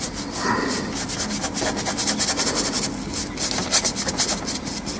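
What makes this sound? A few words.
paintbrush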